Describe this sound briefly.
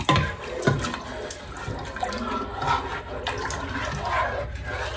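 A spoon stirring beef broth in a nonstick pot: liquid swishing and sloshing.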